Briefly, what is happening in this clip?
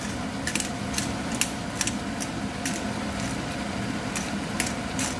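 Shrimp and vegetables sizzling in a nonstick frying pan over a steady mechanical hum, with frequent sharp clicks and taps as pepper is shaken in and the food is stirred with a spatula.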